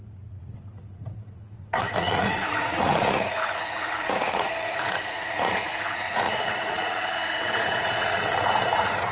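Electric hand mixer switched on about one and a half seconds in and running steadily, its beaters whisking a runny cream, condensed milk and banana mixture in a bowl; it winds down near the end.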